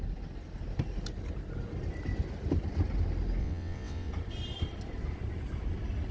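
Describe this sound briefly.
Road noise from a moving car with its window open: a steady low rumble of the engine, tyres and street traffic.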